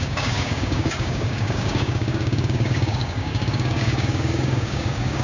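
A motorbike engine running close by, a steady low drone with a fast pulse, easing near the end, over general street noise.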